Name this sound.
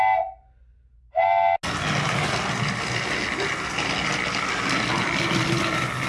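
train whistle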